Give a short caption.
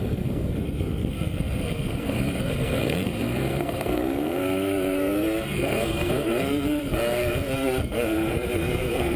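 Dirt bike engine revving hard as it is ridden flat out around a motocross track, its pitch climbing and dropping again and again through the gear changes. Heavy wind rush on the helmet-mounted microphone runs under it.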